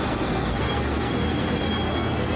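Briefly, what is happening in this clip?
Business-jet turbine engines running on the ramp with the aircraft standing still: a steady high whine over an even rush of jet noise.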